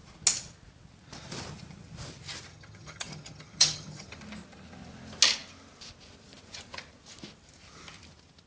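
Clicks and knocks of a homemade air-pressure dart gun being handled on its bipod and lifted, with three sharper clicks and a scatter of lighter ticks.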